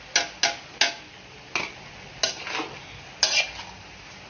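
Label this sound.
wok stirring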